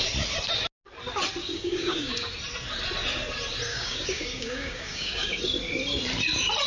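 Small birds chirping repeatedly, with pigeons cooing now and then. The sound cuts out briefly about half a second in, and a few clicks come near the end.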